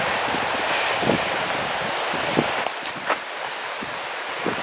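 A fast river rushing steadily over rocks, with a few scattered footsteps crunching on a gravel path.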